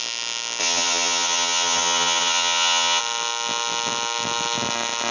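AC TIG welding arc on aluminum, a steady electric buzz that begins a moment in and holds even. The pass is run with too little heat, so the puddle bridges over the root without penetrating.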